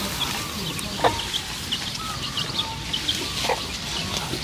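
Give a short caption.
Chickens clucking, with many short high chirps scattered throughout, over a steady hiss.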